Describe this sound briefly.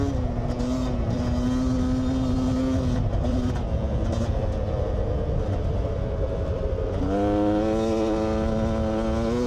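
Beta 300RR's single-cylinder two-stroke engine under way, holding a steady pitch for long stretches and several times dropping and climbing again as the throttle and gears change.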